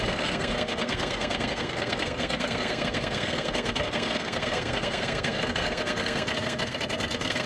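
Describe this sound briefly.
Wooden roller coaster train clattering along its wooden track, a dense, fast rattle.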